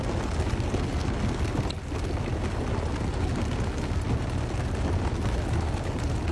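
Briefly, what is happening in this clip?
Steady, loud rushing noise on a fishing boat at sea: wind buffeting the microphone and splashing water over a low rumble.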